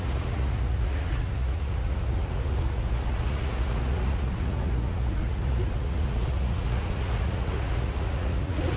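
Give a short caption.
Drift-ice sightseeing ship Garinko-go II under way: a steady low engine hum under the rush of water along the hull, with wind on the microphone.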